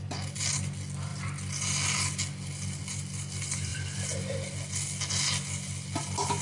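Steel pan of milk heating on a gas burner: faint irregular hissing and sizzling over a steady low hum, with a few small clicks near the end.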